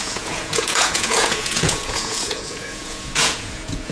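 Trading cards and foil card packs being handled on a table: a handful of short rustles and taps, the loudest about a second in.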